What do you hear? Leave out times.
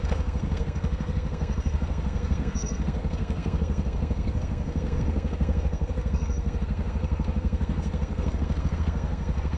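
Yamaha XT660Z Ténéré's single-cylinder four-stroke engine running steadily as the motorcycle rides.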